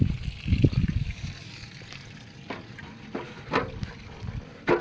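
Water hissing and spraying from a garden hose feeding the boat's sterndrive on a trailer, with low rumbling at first. In the second half, several sharp knocks of footsteps on an aluminium step ladder.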